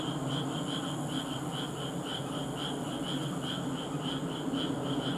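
A cricket chirping in an even, rapid rhythm of about four pulses a second, over a steady low hum.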